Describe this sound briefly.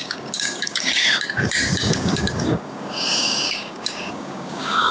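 Metal teaspoon clinking and scraping against a small glass cup of coffee, with a few short slurping sips taken from the spoon.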